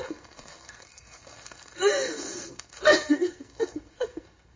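A woman sobbing: short, broken, falling cries with a long gasping breath about two seconds in.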